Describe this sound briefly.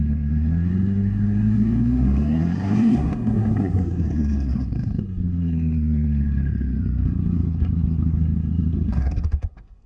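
A 2002 VW Passat 1.8T's turbocharged four-cylinder engine.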